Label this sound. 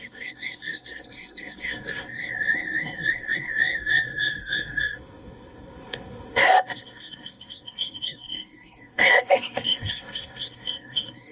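whip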